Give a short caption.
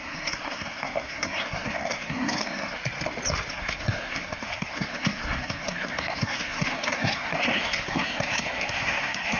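Hooves of a draft mare clopping on a gravel road as she works in harness pulling a cart, in uneven knocks.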